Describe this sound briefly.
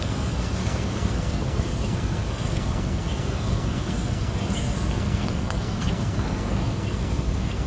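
Portable gas camp stove burning steadily under a moka pot while the coffee brews.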